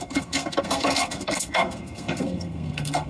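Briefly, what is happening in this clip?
Sharp clicks and light taps as the fluorescent backlight tubes of a 30-inch Apple Cinema Display are unclipped from their holders and lifted out of the metal backlight tray.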